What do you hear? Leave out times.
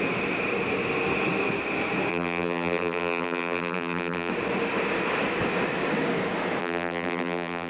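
Metro-North Kawasaki M8 electric multiple-unit train running past at close range.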